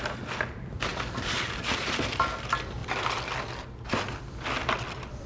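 Tortilla chips rustling and clicking against one another as they are picked up by hand and laid out on a wooden platter: a series of short, irregular rustles.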